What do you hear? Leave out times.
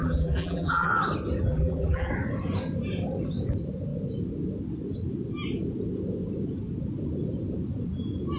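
Seeds frying in a little hot oil in a kadai with a soft, steady sizzle.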